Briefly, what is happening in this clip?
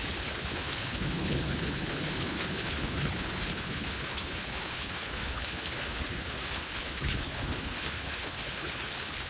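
Heavy rain falling steadily on lawn and pavement in a thunderstorm.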